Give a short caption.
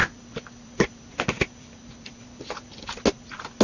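A kitten's claws scratching and tapping at the floor by a heat register, in a burying motion: scattered sharp clicks and scrapes.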